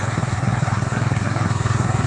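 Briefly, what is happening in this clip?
A 1968 Gravely Commercial 12 walk-behind tractor's single-cylinder Kohler engine runs steadily while pushing a snow plow blade. The engine shows no sign of labouring under the load.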